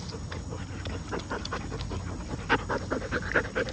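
Young Dutch Shepherd panting in quick, even breaths, close by.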